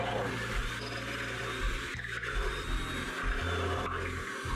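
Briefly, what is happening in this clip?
Cordless drill boring a hole through plywood, the motor running steadily under load with a couple of short dips as the bit works through the board.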